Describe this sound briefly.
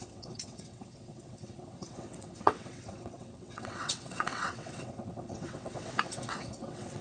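Ice and a metal bar spoon clinking inside a glass as a cocktail is stirred, with many short clicks and taps. Later comes the lighter clicking of a spoon as oysters are set onto lemon slices on a wooden board.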